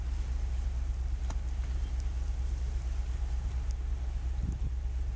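Steady low rumble with an even hiss of wind and sea over it, heard from high on a ship's deck; a few faint ticks and a brief low scuff about four and a half seconds in. No dolphin whistles stand out.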